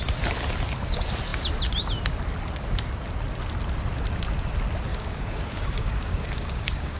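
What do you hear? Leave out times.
Birds chirping over a steady low rumble.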